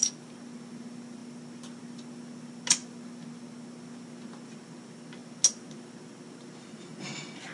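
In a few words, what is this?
lego pieces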